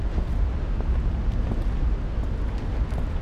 Wallstrasse, Mitte, Berlin - walking, tarpaulin
Sonopoetic paths Berlin